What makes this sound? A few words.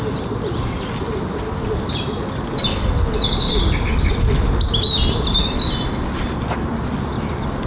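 birds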